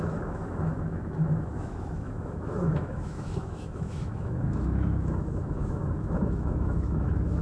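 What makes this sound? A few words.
car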